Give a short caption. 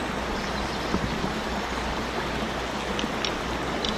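Steady rush of a small river's flowing water.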